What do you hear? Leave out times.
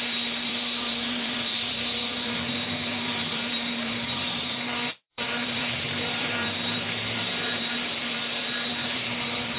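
Paint sprayer running steadily while paint is sprayed onto a forklift's bodywork: a continuous hiss over a steady motor hum.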